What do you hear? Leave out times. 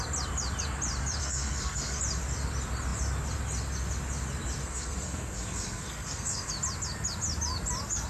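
Evening outdoor ambience: a steady low rumble under fast, high chirping, with scattered bird calls.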